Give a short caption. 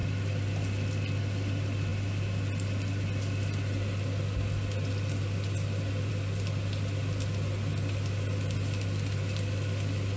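Chopped garlic sizzling gently in oil in a stainless steel pot, over a steady low hum.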